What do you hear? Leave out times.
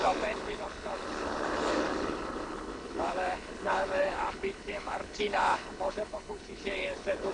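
Speedway motorcycles racing round the track during a heat, their engine note rising and falling, with a man's voice talking over it.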